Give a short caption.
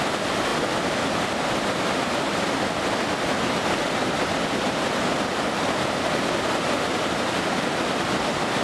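Rushing white water of the Nile, loud and steady.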